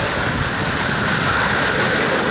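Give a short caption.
Surf breaking and washing up a sandy beach.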